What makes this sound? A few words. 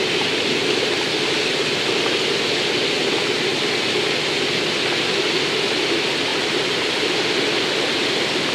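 ambient noise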